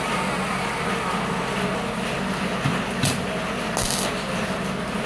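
Stick (electrode) arc welding on a steel frame: the arc crackles and buzzes steadily, with a couple of sharp clicks about three and four seconds in.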